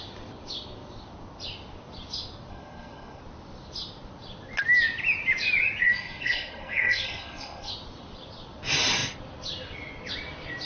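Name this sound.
toy tractor motor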